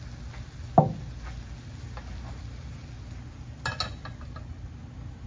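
Metal pans knocked and set down on a portable butane stove: one heavy clunk about half a second in, then a short cluster of sharp metallic clicks and clatter about three and a half seconds in, over a low steady hum.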